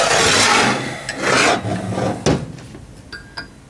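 A Harley Evolution engine crankcase being shifted and turned on a stainless-steel bench top: a long scrape of metal sliding on metal, a shorter second scrape, then a sharp knock about two and a half seconds in as it is set down, and a couple of light metallic clicks.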